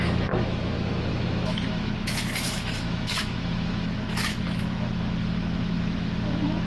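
Eating at a restaurant table: a steady low machine hum, with a few short, light clinks and clatters of tableware and chopsticks in the middle.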